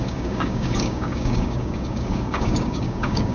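A marker squeaking on a glass lightboard while a line of handwriting is written: a series of short, high squeaks, one with each pen stroke.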